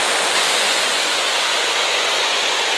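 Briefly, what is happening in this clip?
Steady rush of waterfall water pouring over rock ledges, a dense even hiss with no breaks.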